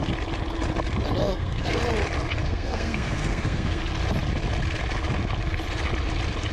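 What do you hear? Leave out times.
Wind buffeting the microphone and tyres rolling over a gravel road as a mountain bike descends fast downhill: a loud, steady rumble with a constant drone running through it.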